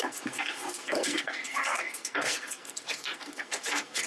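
Irregular clicks and rustles of hands working flat rattan reed on a basket rim, with clips clicking on as the rim row is clipped in place.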